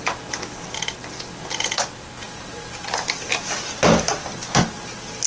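A few light clicks and taps from hands handling the pressed fabric block at a pressing board, over a quiet room, with the loudest, a dull thump, about four seconds in.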